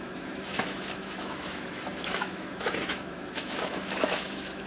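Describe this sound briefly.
Packaging being handled as a box is unpacked.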